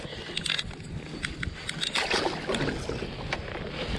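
Wind on the microphone and water against a kayak hull, with several sharp clicks and knocks of handling as a largemouth bass is held and let go. A steady low hum sets in near the end.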